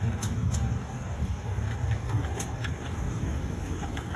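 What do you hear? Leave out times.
Strong gusting wind buffeting the microphone.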